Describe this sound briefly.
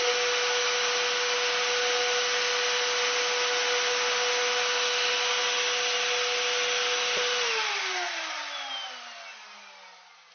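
Vacuum cleaner switched on, its motor quickly rising to a steady high whine over a loud rush of air as the hose sucks debris out of an electrical box.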